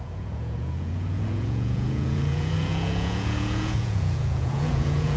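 Car engine and road noise heard from inside the cabin as the car accelerates, the engine note rising steadily and dipping briefly about three and a half seconds in.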